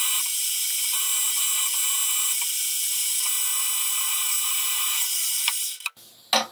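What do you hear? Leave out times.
A Fabtec BF 30 Vario drilling-milling machine runs steadily while a twist drill cuts into a steel shaft held in the vise.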